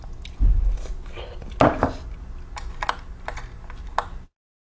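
Metal spoon clicking and scraping against a ceramic bowl while eating a sundae: a string of sharp clinks, the loudest a little under two seconds in, with a low thump just before. The sound cuts off suddenly near the end.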